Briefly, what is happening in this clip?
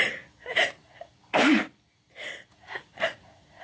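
A woman sneezing repeatedly into her hoodie sleeve.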